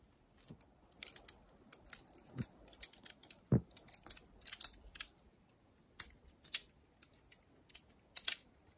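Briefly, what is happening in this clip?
Shock-corded tent pole sections being unfolded and snapped together: an irregular run of sharp clicks and clacks.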